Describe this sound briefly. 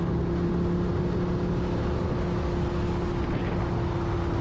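Yamaha YZF-R7's parallel-twin engine running at steady cruising speed, mixed with heavy wind rush on the microphone.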